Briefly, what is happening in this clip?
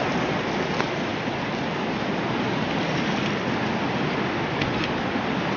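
Steady rain falling: an even hiss with scattered sharp ticks of single drops.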